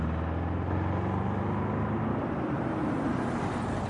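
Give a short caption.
A Hindustan Ambassador car drives up and comes to a stop.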